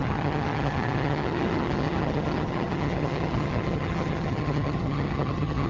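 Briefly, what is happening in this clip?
Go-kart engine running hard at track speed, heard from on board the kart.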